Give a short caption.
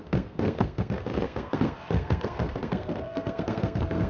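Aerial fireworks bursting in a rapid barrage: a brief lull.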